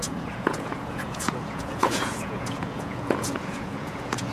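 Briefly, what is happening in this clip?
Tennis rally on a hard court.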